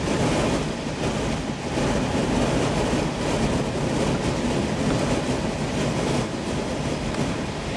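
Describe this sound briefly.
Strong, gusty wind rushing across the microphone: the inflow wind feeding a developing multi-vortex tornado. The noise is loud and continuous, swelling and easing a little.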